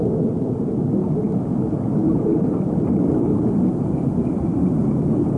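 Steady low rumbling underwater ambience, with no distinct events.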